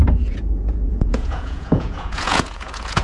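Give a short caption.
Groceries being put away in a refrigerator and freezer: a few sharp knocks as items are set down on shelves and in the door, and two long stretches of plastic packaging crinkling and rustling.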